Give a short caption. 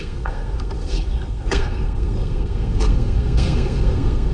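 Footsteps and handling knocks and scrapes over a steady low rumble.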